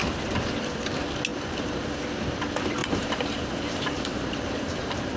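4x4 off-road vehicle running and rolling slowly over a rough dirt track, heard from inside the cabin as a steady engine hum and road noise, with a few sharp clicks and rattles.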